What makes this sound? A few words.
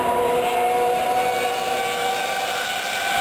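race car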